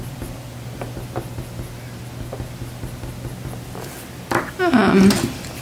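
Coloured pencil scratching lightly on drawing paper in small, fine strokes with faint ticks, over a low steady hum. About four and a half seconds in there is a brief, louder knock and rustle.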